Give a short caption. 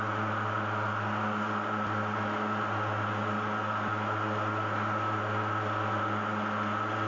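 Handheld pulse-jet thermal fogger running at a steady, loud drone: a strong low hum with a hiss above it, unchanging throughout.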